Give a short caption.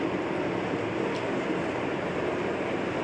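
Fire apparatus running at the scene: a loud, steady mechanical drone that does not change or break.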